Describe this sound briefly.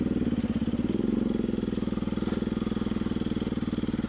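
Single-cylinder engine of a Bajaj Pulsar NS200 motorcycle running at low revs as it is ridden slowly over rough ground, its pitch rising and dipping slightly with small throttle changes.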